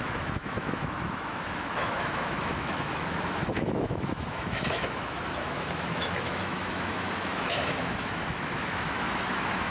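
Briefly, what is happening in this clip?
High-reach demolition excavator's diesel engine running steadily as its long arm tears at a brick building.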